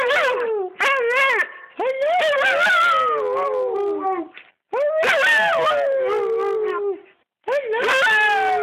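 A dog 'talking': four long, wavering howl-like calls in a row, each sliding down in pitch, with short breaks between them.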